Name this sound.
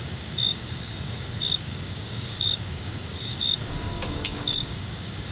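phone alarm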